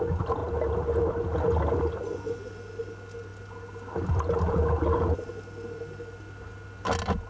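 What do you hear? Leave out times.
Scuba diver breathing underwater through a regulator.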